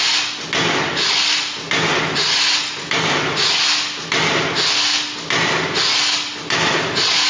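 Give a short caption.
Hydraulic press station of a tube and profile processing machine working square steel tube. The hydraulic pump hums steadily.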